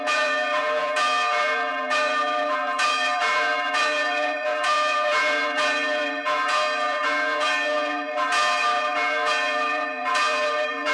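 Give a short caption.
Several church bells swung in their wooden frame and rung together at close range.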